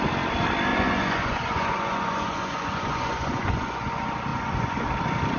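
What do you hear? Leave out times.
Motorcycle riding uphill at a steady pace: engine running evenly under wind and road noise, with a steady high-pitched whine.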